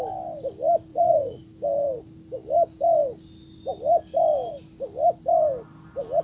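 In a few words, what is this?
dove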